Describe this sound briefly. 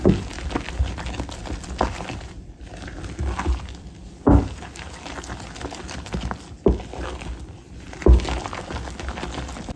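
Spatula stirring whipped egg whites into thick chocolate cake batter in a bowl: wet squelching and scraping, broken by about four sharp knocks.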